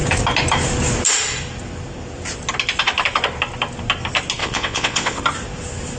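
Rapid light clicking and rattling of brake pads being worked by hand in the disc brake caliper of a MAN TGS 21.400 truck, with one sharper click about a second in.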